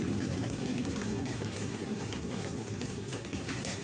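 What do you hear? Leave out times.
Steady rain falling on a hut's roof, with scattered drop ticks through the patter.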